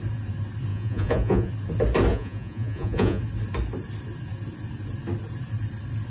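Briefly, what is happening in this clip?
A few light knocks and clatters of kitchen handling.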